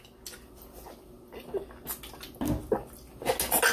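Handling noises: a plastic water bottle being drunk from and a paper napkin rustling, scattered clicks that grow denser and louder near the end.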